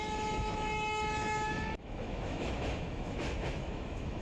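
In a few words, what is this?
train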